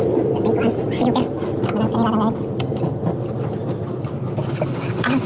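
Wet sponge scrubbing and water sloshing from a bucket, with scattered clicks, over a steady low hum.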